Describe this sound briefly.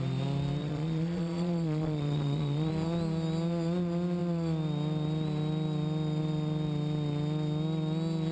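DJI F450 quadcopter's brushless motors and propellers buzzing loudly, heard from its onboard camera.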